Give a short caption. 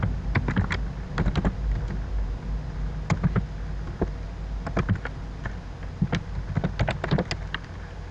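Typing on a computer keyboard: irregular keystrokes in short runs with pauses between them, over a faint steady low hum.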